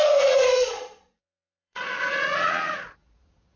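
Elephant trumpeting twice: a loud, harsh call about a second long whose pitch slides slightly down, then a second, slightly quieter call starting about two seconds in.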